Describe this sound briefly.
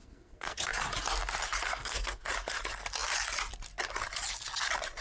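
A Matchbox blister card being opened by hand: the cardboard tearing and the plastic blister crinkling, a continuous scratchy rustle with many small clicks and snaps.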